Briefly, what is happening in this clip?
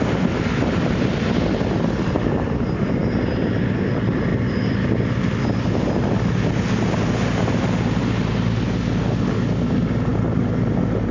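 Sikorsky S-64 Air-Crane helicopter's rotors and twin turbine engines running steadily as it flies low, coming in to draw water through its hanging snorkel.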